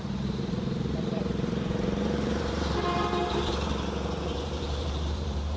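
Road traffic picked up by a field reporter's microphone beside a street: vehicle engines running steadily, with a brief higher-pitched tone about two and a half to three and a half seconds in.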